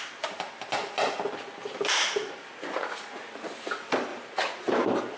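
A plastic parts-organizer case being shut and moved: a string of sharp plastic clicks and snaps with short rattly clatters, the busiest cluster near the end.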